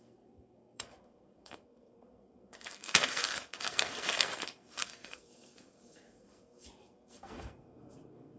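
Plastic food packaging and a paper grocery bag crinkling and rustling as groceries are pulled out, loudest about two and a half to four seconds in. A couple of light clicks come before it and a soft thump near the end.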